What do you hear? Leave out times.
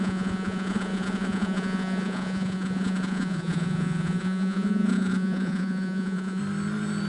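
Buzzing hum of a small drone's electric motors and propellers, heard from on board, its pitch dipping and rising several times with throttle changes.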